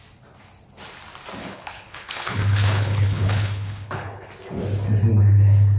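A man humming a low, steady wordless "hmm" twice while thinking, each about a second and a half long, the second louder. A sharp click comes right at the start.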